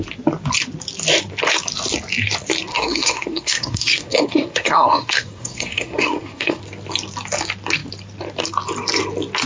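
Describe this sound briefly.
A person chewing a mouthful of chicken stewed in coconut milk, close to the microphone, with many short wet smacks and clicks of the mouth throughout.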